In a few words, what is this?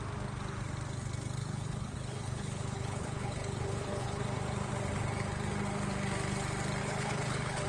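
lawn mower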